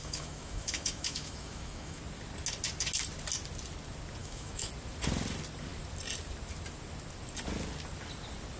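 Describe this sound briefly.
Steady high-pitched trilling of insects in the background, with scattered light clicks and taps.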